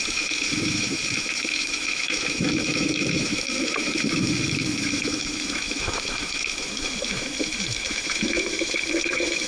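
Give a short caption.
Underwater sound through a camera housing.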